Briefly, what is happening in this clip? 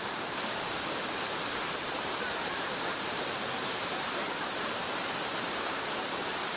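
A tall waterfall, about 100 metres high, pouring onto rocks: a steady, loud rush of falling water heard close to its base.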